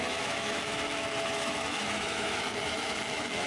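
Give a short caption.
High-revving drag-racing engines running at the starting line while the machines are staged. The drone is steady, with a slightly wavering pitch.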